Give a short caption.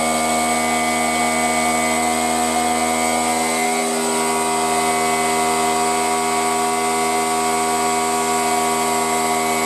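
A Maneurop MT64 two-cylinder reciprocating air-conditioning compressor, its shell opened, running at high speed on a variable-frequency drive.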